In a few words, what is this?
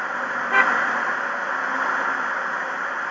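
horn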